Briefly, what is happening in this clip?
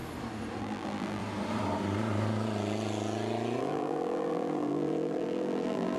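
Rally car engines at hard throttle through corners, the pitch rising and falling again and again with revving, lifts and gear changes. Two abrupt cuts split the sound into three separate passes.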